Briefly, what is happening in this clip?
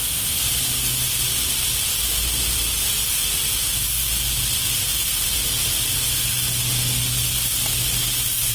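GSI Creos Mr.Hobby PS.770 gravity-feed double-action airbrush hissing steadily as it sprays fine paint lines, with a few brief swells in the hiss.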